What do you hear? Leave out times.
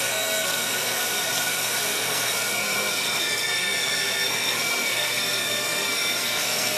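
Hand-held drill whining steadily as it cuts through a jig's drill bushing into an aluminium Harley-Davidson Twin Cam cylinder head, boring the hole for a 10 mm manual compression release. A few short clicks come first.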